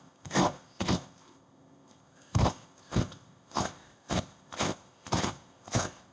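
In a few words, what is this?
knife chopping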